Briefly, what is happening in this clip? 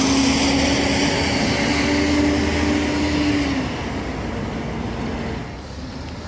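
A motor vehicle driving past.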